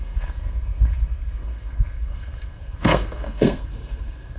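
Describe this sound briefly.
A machete blade striking and slicing through a plastic soda bottle on a cutting stand.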